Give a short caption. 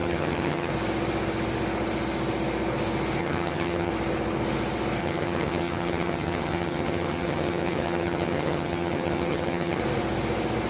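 Gravity-feed air spray gun hissing steadily as it sprays primer onto a pickup bed's sheet metal, with a steady hum beneath it.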